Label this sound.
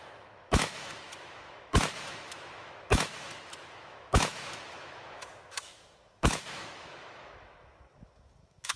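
shotgun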